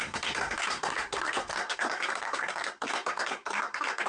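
A small audience clapping, starting suddenly and continuing as dense, uneven hand claps.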